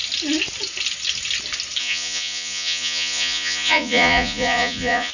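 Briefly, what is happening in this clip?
Food frying in a pan: a steady sizzling hiss with many small fast crackles.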